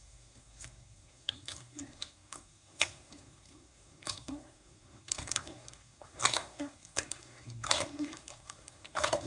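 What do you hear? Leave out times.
Fishbowl slime full of plastic beads crackling and crunching as a thin blade scores it.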